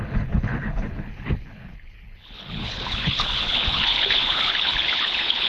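Water pouring and spraying down like heavy rain. Low rumbling and knocks fill the first two seconds or so, then a strong, steady hiss of falling water sets in about two and a half seconds in.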